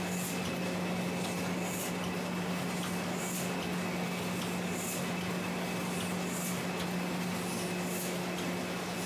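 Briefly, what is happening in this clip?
Ryobi sheet-fed offset printing press running steadily while applying a varnish coat.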